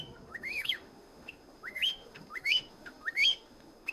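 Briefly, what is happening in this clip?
Small parrots chirping.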